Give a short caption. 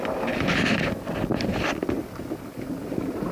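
HOe narrow-gauge model train running on its track, a small steam locomotive and coaches giving a continuous uneven rumble of motor and wheels.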